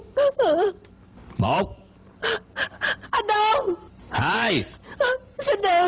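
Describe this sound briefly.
A woman sobbing and wailing in short, broken cries with gasping breaths between them.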